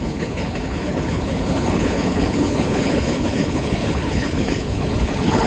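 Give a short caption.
Covered hopper cars of a CN grain train rolling past over the crossing: a steady wheel-on-rail rumble with clickety-clack that grows louder.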